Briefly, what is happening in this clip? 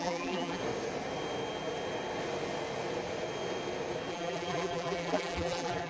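Vacuum powder conveyor drawing PVB resin powder up a suction hose.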